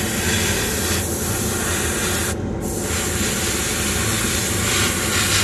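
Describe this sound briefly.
Airbrush spraying paint with a steady hiss, cut by brief pauses as the trigger is let off, over the steady hum of a spray booth's exhaust fan.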